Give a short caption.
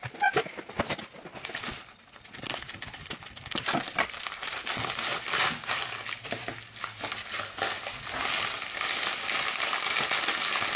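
Plastic and paper packaging of fingerboard parts crinkling and rustling as it is handled and opened.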